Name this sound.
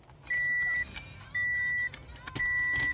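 car chime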